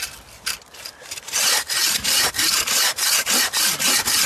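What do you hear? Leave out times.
Bow saw cutting through a fallen log.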